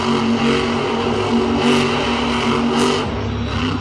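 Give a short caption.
Monster truck's supercharged V8 engine running loud and hard under throttle as the truck spins through the dirt.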